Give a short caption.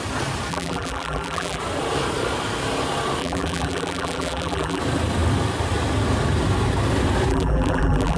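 Road traffic and vehicle noise.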